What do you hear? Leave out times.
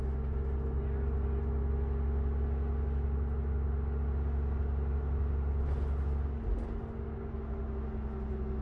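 Inside a 2007 New Flyer D40LF diesel transit bus under way: the engine and drivetrain make a steady low drone.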